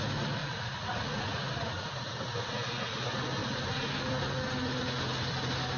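Scania heavy truck's diesel engine running steadily at low revs as the rig creeps through a tight turn hauling a mobile crane; a low, even engine hum.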